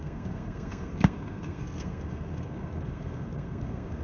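A metal dipstick pushed back into its tube on a stopped diesel engine, giving a few light clicks and one sharper metallic tap about one and a half seconds in, over a steady low background rumble.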